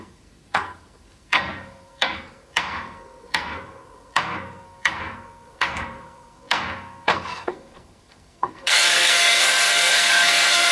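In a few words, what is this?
hammer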